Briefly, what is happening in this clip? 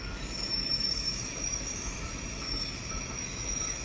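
Train of passenger coaches rolling past on curved track with a steady rumble.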